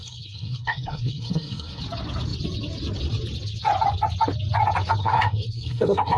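A bird calling in the background: a run of short, repeated calls about halfway through and another shortly after, over a steady high hiss.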